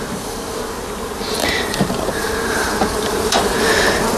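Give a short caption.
Honey bees buzzing over an open hive, the buzz swelling gradually as a frame is pried up and lifted out.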